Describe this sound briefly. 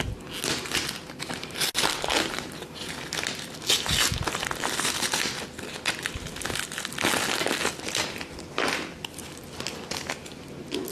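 Plastic shrink-wrap being crinkled and peeled off a plastic pumpkin-shaped blind box.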